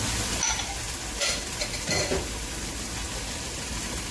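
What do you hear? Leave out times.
Diced celery, onions and carrots sautéing in a frying pan, a steady sizzle.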